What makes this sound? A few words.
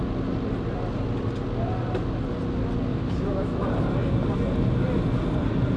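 ambience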